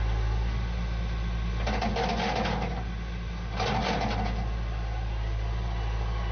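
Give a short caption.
Farm tractor engine idling steadily.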